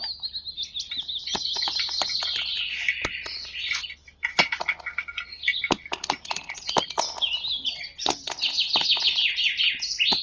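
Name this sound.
birdsong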